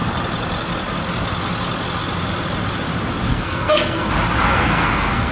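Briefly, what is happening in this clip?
Road vehicle noise.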